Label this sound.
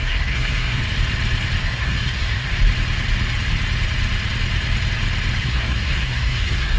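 motorcycle engine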